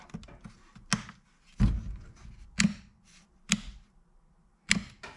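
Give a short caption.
Plastic parts of a Henry vacuum's on/off switch being handled and snapped back together, giving irregular sharp clicks and dull knocks.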